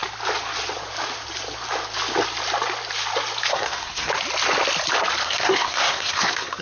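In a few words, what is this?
water splashing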